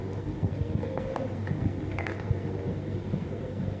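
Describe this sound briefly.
Cats crunching dry kibble from a stainless steel bowl: faint, irregular crisp clicks of chewing.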